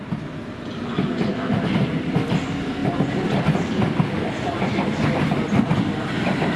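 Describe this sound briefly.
Electric commuter train coming in and running past close by. A low rumble of wheels on rails builds.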